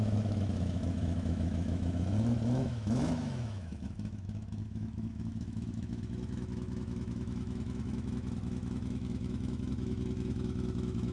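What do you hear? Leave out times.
Turbocharged BMW S38 straight-six in an E30 idling steadily.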